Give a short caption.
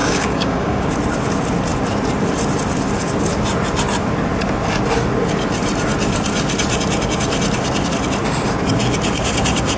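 Dry brush scrubbing: the stiff, nearly dry bristles rub and scratch in quick back-and-forth strokes over a plastic miniature's raised scales and over a paper towel.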